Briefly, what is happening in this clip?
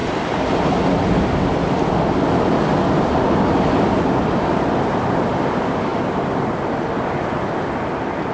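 Ocean surf.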